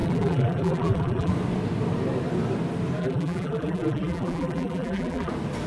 Bevkov trg, Nova Gorica, Slovenija - Vrvež v centru, nekaj glasbe
Small glimpse of a jazz concert in the center of the city, fountain shower, people of course.
Recorded with H5n + AKG C568 B